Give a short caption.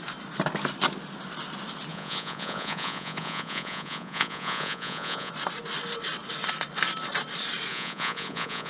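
A rag rubbing and scraping over the bare face of a Ford Focus 2.0 petrol flywheel as it is cleaned.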